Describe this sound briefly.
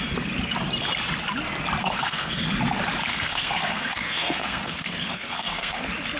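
Swamp forest ambience: a steady high insect drone with bird chirps and a low rumble.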